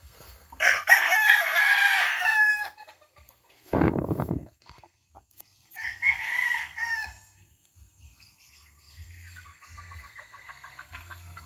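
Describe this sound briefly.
Heritage chickens feeding: a rooster crows several times, each crow loud and drawn-out, between long runs of rapid clucking from the hens.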